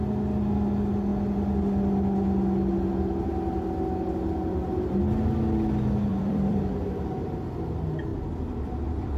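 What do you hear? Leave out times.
Cummins ISC diesel engine of a 2001 New Flyer D30LF city bus, with its Allison automatic transmission, heard from inside the bus.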